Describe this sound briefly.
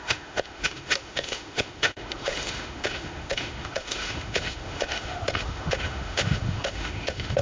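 Wooden pestle pounding chili paste in a wooden mortar.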